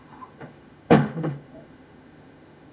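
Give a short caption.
A plastic water pitcher and cup handled on a countertop while water is measured out.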